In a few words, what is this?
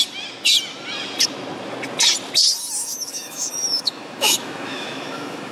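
monkey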